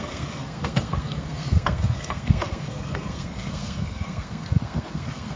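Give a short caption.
Kick scooters rolling on an asphalt street.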